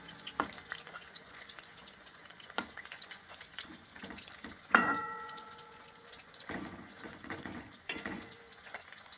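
Chicken pakoras sizzling and crackling in hot oil in a metal wok as a metal spatula turns them over, knocking and scraping against the pan several times. The loudest knock, about four and a half seconds in, leaves the wok ringing briefly.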